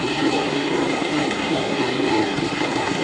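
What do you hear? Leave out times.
Truck-mounted borewell drilling rig running while drilling a water well.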